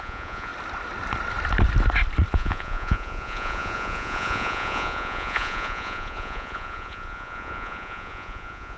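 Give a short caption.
Choppy sea water sloshing and lapping against a camera held right at the surface, muffled.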